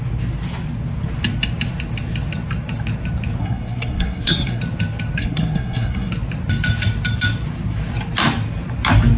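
Chopsticks beating eggs in a porcelain bowl: quick clicking of the sticks against the bowl's side, with a faint ring from the porcelain. Two louder knocks near the end.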